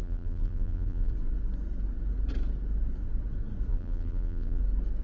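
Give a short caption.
Car driving on an unpaved dirt road, heard from inside the cabin: a loud, steady low rumble from the tyres and running gear.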